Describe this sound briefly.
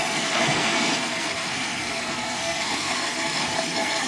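Band sawmill running with a steady high whine over a dense hiss, shifting in loudness and tone a few times.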